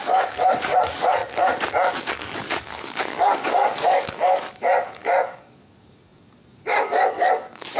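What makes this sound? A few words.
dog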